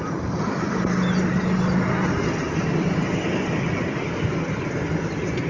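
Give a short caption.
Passenger train running on the track, a steady low rumble with a faint hum under it.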